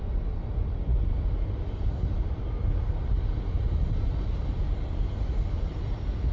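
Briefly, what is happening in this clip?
Distant ACC-class C44aci diesel-electric locomotive approaching with a freight train.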